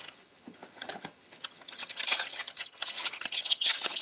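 Foil wrapper of a Topps Chrome baseball card pack crinkling and tearing as it is ripped open by hand. A few faint crackles come first, then dense crinkling from about halfway through.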